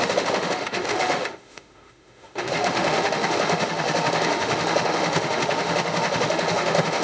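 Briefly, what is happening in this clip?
Electric sewing machine running steadily as it top-stitches around a padded cotton piece.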